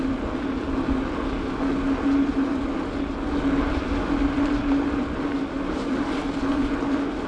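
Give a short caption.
Mountain bike rolling steadily along asphalt: a continuous low tyre hum over a rumble of road and air noise, swelling a little now and then with speed.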